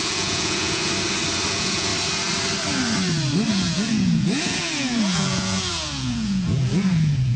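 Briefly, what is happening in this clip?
Motorcycle engine revved up and held at high revs for a long stretch during a rear-tyre burnout, the note steady and unbroken.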